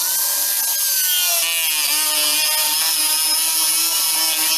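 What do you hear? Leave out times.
Corded electric drill mounted in a bench drill stand, running a 25 mm spade bit down into 40 mm chipboard worktop.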